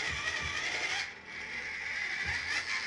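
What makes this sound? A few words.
RC car motor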